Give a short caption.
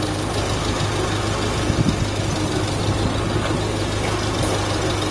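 1949 Farmall Super A's small four-cylinder gasoline engine running.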